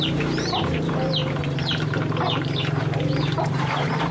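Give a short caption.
Chickens clucking and peeping.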